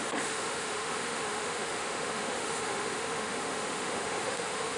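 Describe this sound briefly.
A swarm of honey bees buzzing in a steady, even hum, stirred up after being shaken off their frames into a mating nuc.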